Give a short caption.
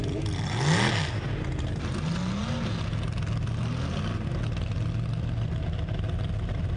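Off-road vehicle engines revving again and again in rising bursts over a steady low engine drone, with a few louder rushes as the revs peak.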